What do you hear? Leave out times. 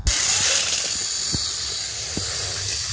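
A loud, steady hiss with a few scattered knocks.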